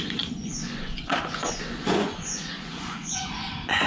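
Small birds chirping in short, high, falling notes, repeating every second or so. A couple of sharp clicks come about a second in, and a louder scraping, rustling noise near the end.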